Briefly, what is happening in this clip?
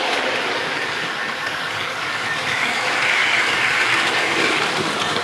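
OO gauge model train running past on the layout's track, a steady rumbling rush of wheels and motor.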